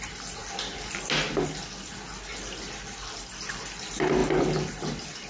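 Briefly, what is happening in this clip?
Bristle brush scrubbing coffee grounds off the Kinu M47 hand grinder's conical steel burr, over a steady hiss.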